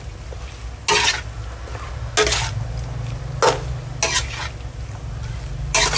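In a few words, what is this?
wok spatula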